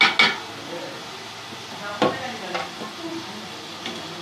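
Bread gulab jamun frying in ghee on a low flame, a steady sizzle. A spoon knocks against the pan twice at the start and again about two seconds in as the dumplings are turned.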